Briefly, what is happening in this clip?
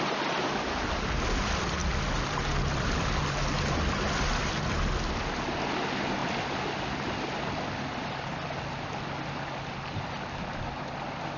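Electric Porsche Macan driving.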